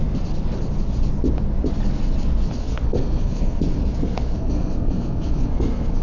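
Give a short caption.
Handwriting on a classroom board: a steady run of short strokes over a low room hum.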